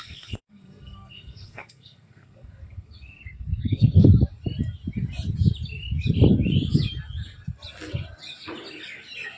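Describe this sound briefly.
A chorus of many small birds chirping and twittering over one another.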